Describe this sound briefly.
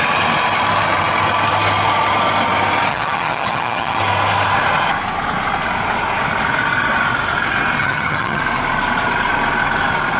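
Sound-fitted OO gauge model Class 37 diesel running on a layout: the diesel engine sound from its onboard speaker over a steady hum and the rumble of wheels on model track.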